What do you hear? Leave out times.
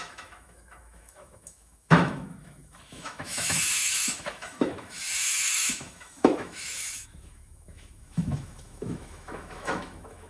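A sharp knock.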